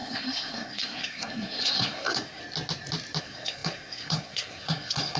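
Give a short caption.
Eating at close range.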